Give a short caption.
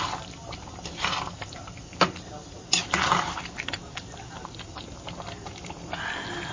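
A metal utensil clinking and scraping in a pot of spaghetti in creamy sauce as it is stirred, over a steady low bubbling.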